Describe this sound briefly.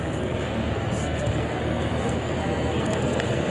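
Steady riding noise from a Suzuki scooter cruising at an even speed: its small engine running, blended with wind and road rumble, with no sudden events.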